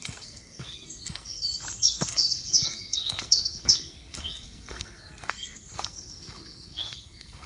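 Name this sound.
birds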